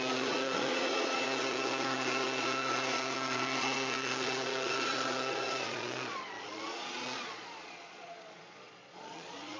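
Leaf blower spinning up to speed and running steadily, then winding down with a falling pitch about six seconds in, nearly stopping, and spinning up again near the end.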